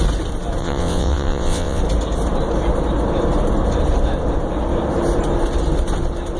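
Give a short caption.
Cabin sound of a Prevost commuter coach on the move: a steady low engine drone and road noise, with light rattles and clicks from the body and fittings.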